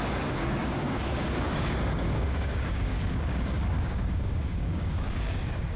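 Twin turbofan engines of an Airbus A321 airliner at takeoff thrust: loud, steady jet noise with heavy low end that grows louder about two seconds in and begins to ease near the end.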